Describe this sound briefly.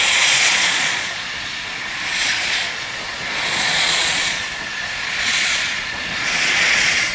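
JS-class steam locomotive starting away slowly.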